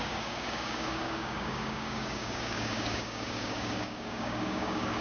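Road traffic: a vehicle's engine running close by, a steady low hum over the hiss of road noise.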